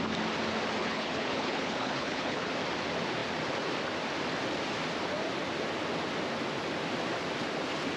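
Water rushing out of a rock tunnel mouth into a pool, a steady, dense whitewater rush from a flow swollen by heavy rain. It cuts off suddenly near the end.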